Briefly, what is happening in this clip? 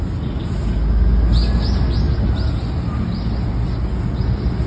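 Steady low rumble of road traffic.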